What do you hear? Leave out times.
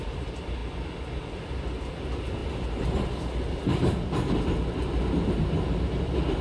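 Cabin noise inside a Moscow metro 81-765 "Moskva" train car as it pulls away and runs into the tunnel.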